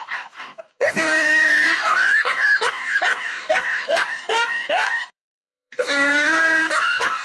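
Laughter: a rhythmic run of short rising 'ha' sounds, about three a second. It cuts off abruptly into dead silence for about half a second, then comes back.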